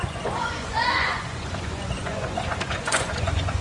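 Brief voice sounds about a second in, then a quick cluster of sharp clicks a little after three seconds, with a low rumble building near the end.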